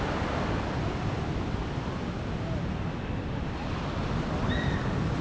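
Wind buffeting the microphone over a steady wash of ocean surf, with a single short high chirp about four and a half seconds in.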